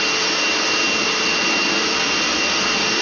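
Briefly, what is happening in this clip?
Kärcher electric pressure washer running steadily, its motor and pump giving a constant drone with a thin high whine, as the water jet sprays.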